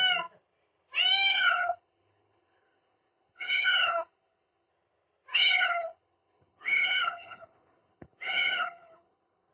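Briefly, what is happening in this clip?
A domestic cat meowing loudly over and over while it is being bathed and soaped.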